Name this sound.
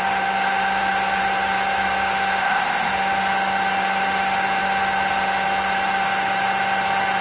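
spindle motor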